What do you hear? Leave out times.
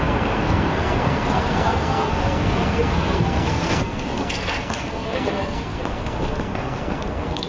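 Street ambience: steady traffic noise with indistinct voices of passersby.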